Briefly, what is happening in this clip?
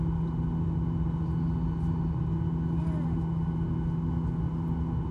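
Jet airliner cabin noise while taxiing: the engines run at idle, giving a steady rumble with several steady hums.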